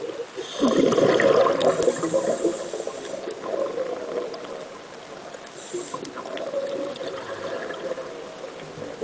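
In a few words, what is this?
scuba bubbles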